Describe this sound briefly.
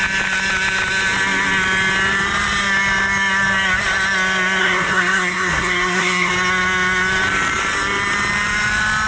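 IAME KA100 100cc two-stroke kart engine at racing speed.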